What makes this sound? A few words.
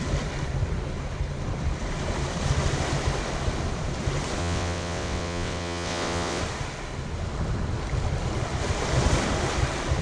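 ocean waves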